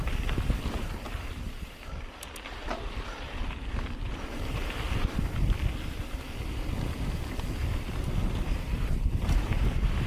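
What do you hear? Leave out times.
Wind noise buffeting the microphone of a mountain biker's camera while riding dirt singletrack, over the rolling of the tyres on the trail, with scattered sharp clicks and rattles from the bike.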